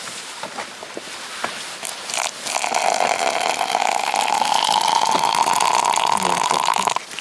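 Water poured from a pot into a plastic cup of dry granules, a steady pour rising slightly in pitch as the cup fills and stopping suddenly. A light knock comes just before the pour begins.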